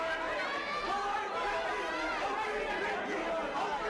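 Loud crowd of spectators shouting and yelling over one another, many voices at once, around a close arm-wrestling match.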